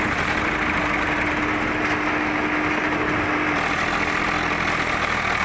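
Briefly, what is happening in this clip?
Diesel engines of two Swaraj 744 XT tractors running steadily under load while pulling rotavators through sandy soil.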